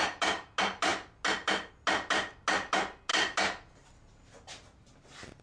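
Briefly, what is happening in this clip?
Hand sanding of a small wooden frame.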